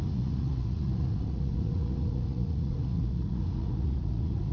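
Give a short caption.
Piper Seneca V's twin turbocharged Continental six-cylinder engines running steadily, heard from inside the cockpit as a deep, even drone.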